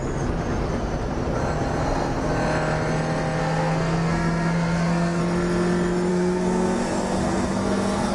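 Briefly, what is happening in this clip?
Classic racing car's engine heard from inside the cockpit, pulling hard under acceleration.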